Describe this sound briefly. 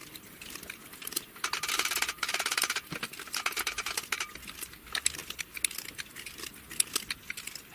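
Light, irregular metallic clicks and rattles of a trolley jack's hydraulic pump being worked by hand, its plunger pushed in and out to draw freshly added oil into the reservoir.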